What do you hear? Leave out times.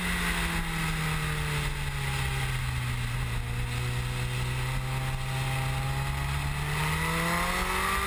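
Suzuki GSX-R1000 K7's inline-four engine at speed on track.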